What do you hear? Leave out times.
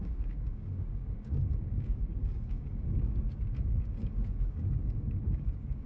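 A car driving steadily along a paved road: a constant low rumble of road and engine noise.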